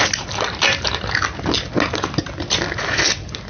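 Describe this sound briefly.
Close-miked eating: crab shells cracked and crunched between the teeth, with chewing. Many irregular sharp cracks.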